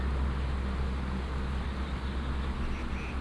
楓港溪, 南迴公路, Shizi Township - Morning next to the highway
Beside the road, stream, in the morning, Traffic sound, Bird call, Morning next to the highway
Binaural recordings, Sony PCM D100+ Soundman OKM II